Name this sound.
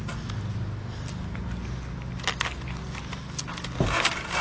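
cat eating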